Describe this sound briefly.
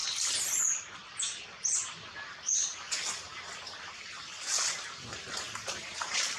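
Dry rustling and crackling of leaves and twigs.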